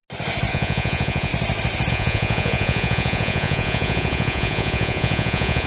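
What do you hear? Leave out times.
Motorcycle engine idling with a steady, rapid putter.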